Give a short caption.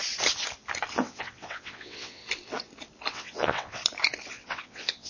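Close-miked chewing and crunching of a mouthful of beef-tartare bibimbap, with many short wet mouth clicks. A metal spoon scrapes the stainless steel pan now and then.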